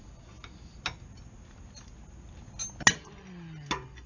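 Sharp metallic clicks and clinks of a wrench with a pipe slipped over it as a breaker bar, worked on a tight rear brake caliper bolt. Several light clicks come first, then a loud sharp click a little after three seconds in, followed by a short low sound falling in pitch and another click about a second later.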